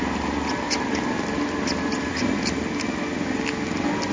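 Tabby kitten sucking on its own paw: soft wet clicks and smacks, irregular at roughly two a second, over a steady low rumble.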